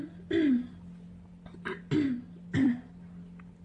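A woman coughing four times, in two pairs: one pair right at the start and another about two seconds later, with the coughs in each pair about half a second apart.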